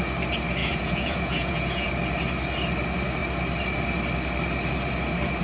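Steady background hum with a faint high whine running underneath, with no distinct event.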